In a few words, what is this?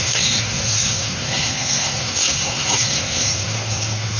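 machete chopping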